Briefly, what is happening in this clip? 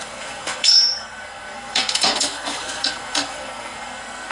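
Metal clinks and knocks as a four-jaw lathe chuck is loosened with its chuck key and the machined metal part is lifted out of the jaws.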